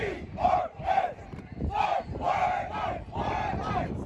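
A football team shouting together in unison during warm-up drills: a string of about seven short, loud group shouts.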